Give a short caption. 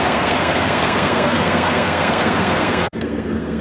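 Yanmar combine harvester running as it cuts and threshes standing rice: a steady, loud engine and machinery noise with a low hum.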